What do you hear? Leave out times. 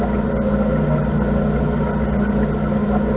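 Motor cruiser's engine running steadily while the boat cruises slowly on calm water, an even hum that holds the same pitch and level throughout.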